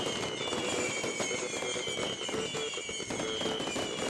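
Fireworks going off in rapid succession: a dense, continuous crackle of many small bangs, with thin whistles that slowly fall in pitch.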